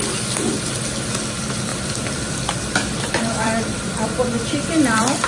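Flour-dredged chicken frying in olive oil in a nonstick pan, with a steady sizzle. A few light clicks of metal tongs come near the start and about two and a half seconds in.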